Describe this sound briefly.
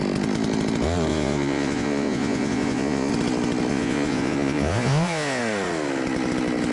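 Holzfforma G660 92cc two-stroke chainsaw running steadily just after starting.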